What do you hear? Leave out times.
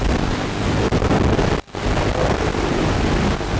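Walkera F210 racing quadcopter's motors and propellers whirring under heavy wind rush, heard through the drone's onboard microphone as it flies fast and low.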